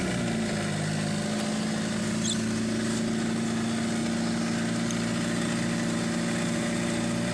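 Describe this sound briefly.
A Mitsubishi 4DR5 four-cylinder diesel inboard drives a flatboat at speed, running steadily under load with water rushing along the hull.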